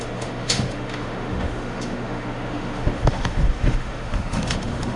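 Scattered light clicks and knocks from handling meter leads and wiring inside a sheet-metal air handler cabinet, over a steady low electrical hum.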